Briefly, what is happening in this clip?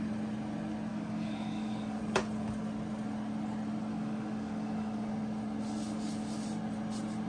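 A steady machine hum, with a few sharp clinks of kitchen utensils, pots or dishes.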